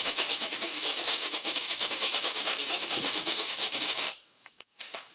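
Rubber balloon rubbed rapidly back and forth on a child's hair, a scratchy rubbing in fast, even strokes that stops about four seconds in. The friction is charging the balloon with static electricity.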